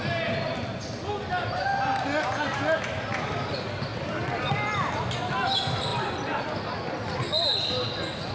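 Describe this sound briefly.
A basketball bouncing on a hardwood court in a large gym, struck again and again, with indistinct shouts and chatter from players and spectators throughout.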